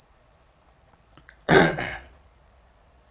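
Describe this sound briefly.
A cricket chirps steadily in the background, a high-pitched note pulsing rapidly and evenly.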